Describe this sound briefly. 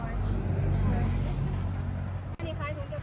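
Small step-through motorcycle engine idling steadily close by, with road traffic going past.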